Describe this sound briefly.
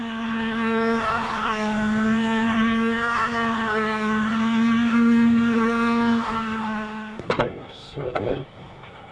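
Electric orbital finishing sander with 220-grit paper running steadily on mahogany, giving a high, even buzzing hum.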